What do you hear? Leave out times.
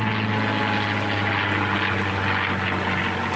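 Propeller airplane droning overhead, a steady engine drone whose pitch sags slowly as it passes.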